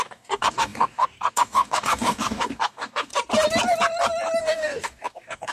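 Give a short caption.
Caged chickens clucking rapidly in alarm amid steady scuffling and rattling in the cage as a rooster is pushed in among them.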